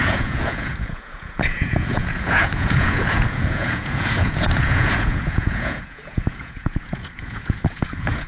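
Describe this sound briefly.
River water rushing and splashing around a kayak hull as it runs a shallow riffle, with paddle strokes and wind buffeting the microphone.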